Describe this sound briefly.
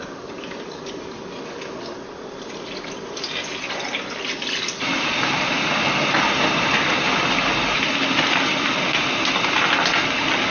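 Malatang broth boiling hard in a stainless steel pan.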